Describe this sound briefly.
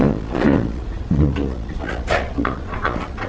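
Irregular clicks and knocks of a plastic push-mower wheel being worked onto its axle by hand, with light taps as its hub is pressed on.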